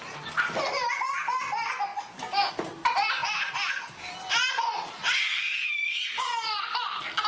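A baby laughing in repeated high-pitched bursts of giggles and squeals, with one longer squeal about five seconds in.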